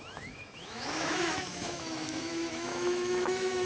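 Parrot Anafi quadcopter's motors and propellers spinning up for an automatic takeoff, a rising whine that levels off after about a second and a half into a steady hovering hum. A single click sounds near the end.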